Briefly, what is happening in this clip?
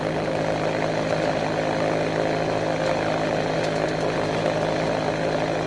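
Kolb Kolbra ultralight's engine and propeller at low taxi power, heard from the open cockpit.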